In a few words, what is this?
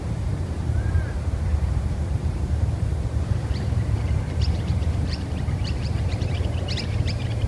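bird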